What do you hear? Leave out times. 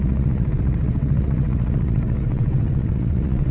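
Boat engine running steadily at cruising speed from aboard the boat, a low even drone with a fast regular pulse.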